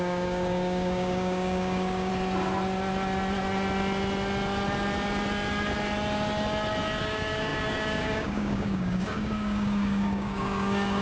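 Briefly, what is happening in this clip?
Spec Racer Ford Gen3's four-cylinder engine at race pace, heard from the cockpit.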